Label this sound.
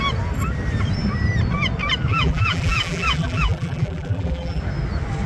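gull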